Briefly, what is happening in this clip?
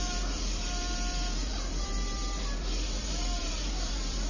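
JPT 50 W fiber laser marking machine running: its galvo scanner whines in short steady tones that hold, swoop and step between several pitches in a repeating pattern, over a steady hiss and a low hum.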